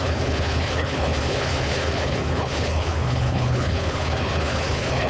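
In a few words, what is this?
car engine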